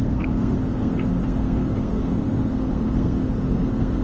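Steady low electrical hum and hiss of a Ring indoor camera's audio feed, with a few faint short ticks.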